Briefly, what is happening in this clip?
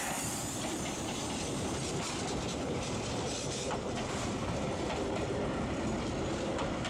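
Px29 narrow-gauge steam locomotive approaching and passing with its train. Regular exhaust beats grow louder.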